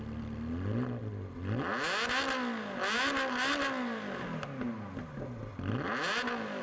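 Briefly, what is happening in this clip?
A mid-engined Ferrari V8 is revved several times from idle in short blips, its pitch rising and falling with each.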